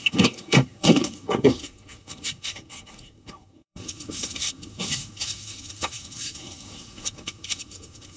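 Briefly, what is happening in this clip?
A perforated skimmer spoon scraping and clinking against a pressure cooker and a kadai as cooked rice is scooped from one into the other, in irregular bursts of clatter with short pauses between.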